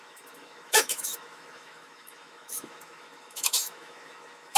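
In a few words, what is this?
hand tool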